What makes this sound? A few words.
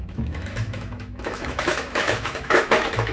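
plastic packaging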